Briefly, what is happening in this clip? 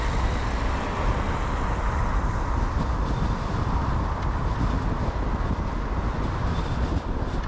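A car driving in town traffic.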